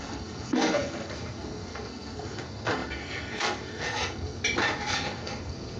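Metal pots, pans and utensils clattering: several separate knocks and clinks, the loudest about half a second in and a cluster of them later, over a steady faint hiss.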